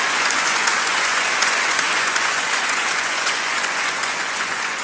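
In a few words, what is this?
audience applause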